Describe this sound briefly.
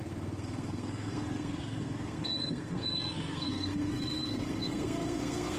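Traffic noise heard from a moving vehicle on a road: a steady engine hum with road rumble and passing auto-rickshaws.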